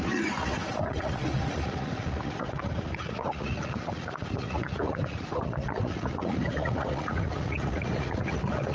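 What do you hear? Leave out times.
Wind buffeting the microphone of a moving Yamaha motorcycle, over the steady noise of the ride and its engine.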